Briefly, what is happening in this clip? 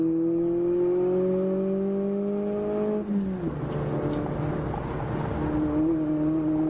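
Toyota Echo's 1.5-litre four-cylinder engine heard from inside the cabin, pulling hard on track.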